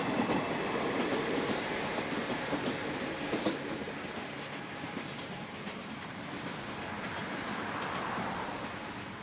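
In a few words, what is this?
train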